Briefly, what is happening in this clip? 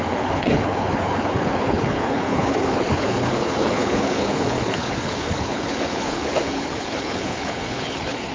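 Minivan engine running as the van creeps forward, under a steady outdoor rush.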